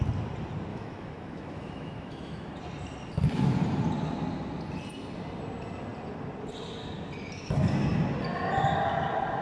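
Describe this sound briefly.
Volleyball rally in a large echoing hall.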